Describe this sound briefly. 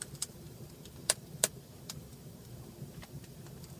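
Sharp metallic clinks of metal camping mugs, kettle and spoon being handled while hot drinks are made.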